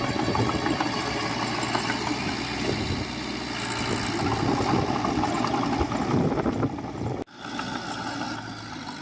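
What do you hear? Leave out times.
Heavy diesel engine of earthmoving machinery running.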